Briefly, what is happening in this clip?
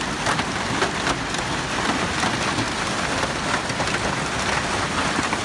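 Hailstorm with heavy rain: a steady, dense patter of hailstones and raindrops striking the ground.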